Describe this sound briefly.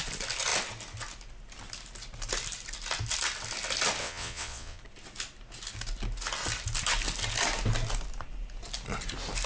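Trading-card pack wrappers crinkling and hockey cards rustling as they are handled, a run of irregular short crinkles and clicks.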